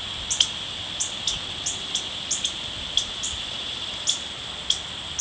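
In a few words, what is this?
northern cardinal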